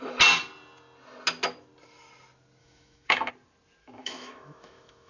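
Heavy steel press blocks and a motorcycle transmission gear set clanking on the steel bed of a hydraulic shop press as they are shifted and set in place: about five sharp metal knocks, each ringing briefly.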